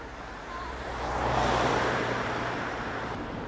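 A car driving past: a low engine hum under a rush of tyre and air noise that swells to a peak about one and a half seconds in, then fades away.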